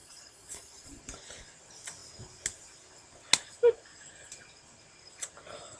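Scattered sharp clicks and taps from hands striking each other and the body during quick hand movements, about one every half second to second. The loudest is a little under three and a half seconds in, followed at once by a short low squeak.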